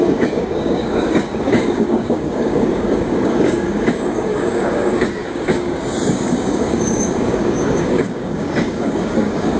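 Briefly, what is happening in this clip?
Passenger coaches of a passing express train rolling by at close range on the adjacent track: a steady rumble of wheels on rail, with repeated clicks as the wheels cross the rail joints.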